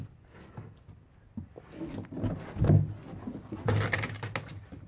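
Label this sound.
rooster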